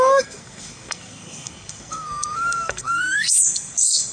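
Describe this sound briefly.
Baby long-tailed macaque crying out in high, wavering coos.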